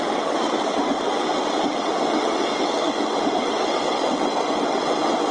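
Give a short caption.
Container freight train behind a pair of JR Freight EF64 electric locomotives running past, a steady rolling rumble of wagon wheels on rail.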